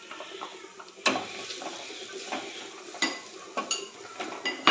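Wooden spatula scraping and knocking against a frying pan as chopped coconut pieces are tipped in and stirred with banana pieces in ghee, over a faint sizzle. The knocks come irregularly, the loudest near the end.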